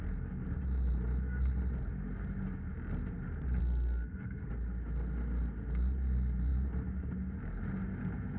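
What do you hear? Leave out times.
Land Rover's 300Tdi four-cylinder turbodiesel engine running under load as the vehicle crawls over rocks, with a heavy low rumble that swells and eases. Frequent short knocks and rattles from the rocks and the chassis come through alongside it.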